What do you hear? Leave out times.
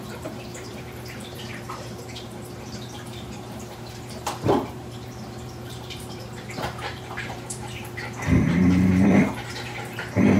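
West Highland white terrier and Scottish terrier puppy playing.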